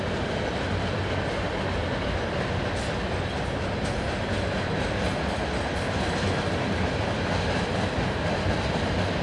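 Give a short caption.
Freight cars of a slow-moving freight train rolling past: a steady rumble of steel wheels on rail.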